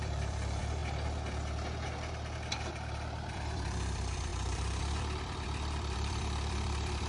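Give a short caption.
Mahindra 575 tractor's diesel engine running steadily while it drives the hydraulics that raise a loaded tipper trailer bed.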